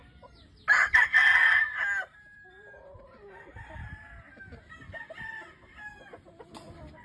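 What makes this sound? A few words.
rooster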